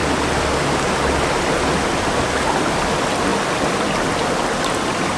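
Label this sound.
river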